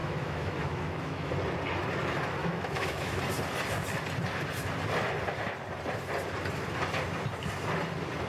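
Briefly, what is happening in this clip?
Wrecking-ball demolition of a concrete building: a heavy machine's engine runs steadily underneath while concrete and debris crash and clatter down continuously.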